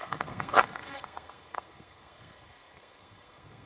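A fly buzzing briefly past close by, with a few footsteps and one sharp click in the first second; then a quiet outdoor background.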